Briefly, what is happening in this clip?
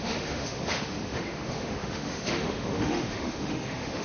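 Duronto Express passenger coach rolling slowly on the rails, heard from the train itself: a steady wheel-and-rail rumble with irregular sharp clicks as the wheels pass over rail joints and points.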